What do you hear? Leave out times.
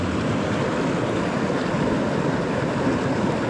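Steady rush of flowing water in a mountain stream.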